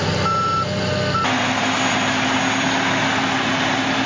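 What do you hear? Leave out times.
Diesel engine of a John Deere 764 high-speed dozer running, with its reversing alarm beeping steadily.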